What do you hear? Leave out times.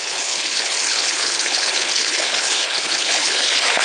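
Bacon frying in oil in a pan, a steady sizzle that grows slowly louder.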